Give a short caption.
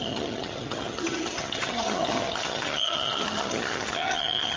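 Indistinct voices in a large hall, at a low level.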